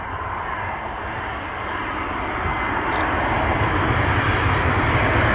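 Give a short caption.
Airbus A319-114's twin CFM56 jet engines during a landing.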